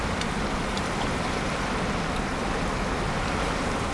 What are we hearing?
Soundscapes > Nature
Beach, waves rolling in across stereo field, close lapping waves, occasional gulls flying to and from distant cliffs
Standing perpendicular to shoreline with the waves going left to right. Recorded with: Tascam DR-05x, no processing.
beach, beachscape, coast, ocean, scotland, sea, seascape, seaside, shore, stranaer, waves